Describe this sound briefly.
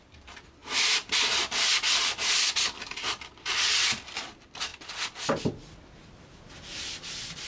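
Hand sanding of painted plywood with 120-grit sandpaper to knock down high spots in the first coat of paint.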